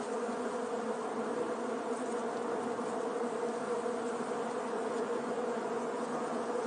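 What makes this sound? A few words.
hornets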